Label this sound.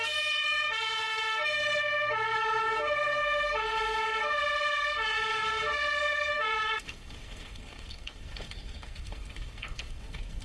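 siren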